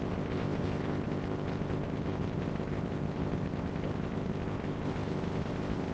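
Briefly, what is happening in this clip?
DJI Phantom quadcopter's motors and propellers running in flight, picked up by the GoPro it carries, with wind rushing over the microphone.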